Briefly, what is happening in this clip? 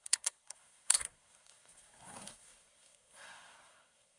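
Umarex Hammer .50 caliber air rifle being handled at the bench to ready two more shots, a quick run of clicks and clacks.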